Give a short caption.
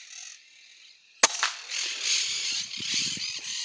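Outdoor birds chirping over a steady high hiss of countryside ambience.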